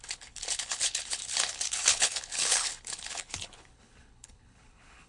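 Foil wrapper of a 2020 Bowman Jumbo baseball card pack crinkling and tearing as it is ripped open, loud for about three seconds. Then quieter handling of the cards, with a few light clicks.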